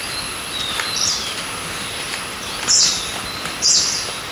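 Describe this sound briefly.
Forest ambience of birds calling.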